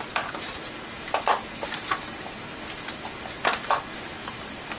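A few light, scattered clicks and taps of a laptop hard drive and its caddy being handled, the clearest about one and a half seconds in and again near four seconds.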